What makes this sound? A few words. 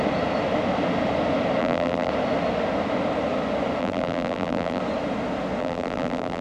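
freight train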